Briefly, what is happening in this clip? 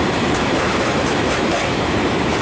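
Long freight train of open gondola wagons rolling past, steel wheels running over the rails in a steady, unbroken rumble and clatter.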